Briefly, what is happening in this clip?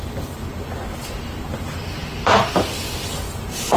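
Hockey stick blade knocking a puck back and forth in stickhandling.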